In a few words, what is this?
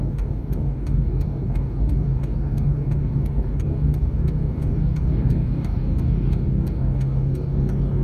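traffic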